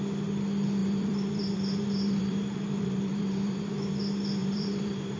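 Crickets chirping, three short pulses at a time about every two and a half seconds, over a steady low hum.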